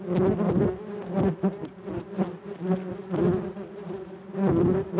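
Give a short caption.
Yellow jackets buzzing around the phone, a steady insect drone that swells loud each time a wasp flies close past the microphone, several times over. A few sharp clicks are heard as well.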